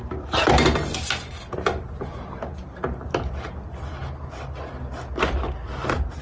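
Removable e-bike battery pack being set into its rear frame mount and snapped in place: a series of hard plastic knocks and clicks, the loudest about half a second in, then a few lighter clicks.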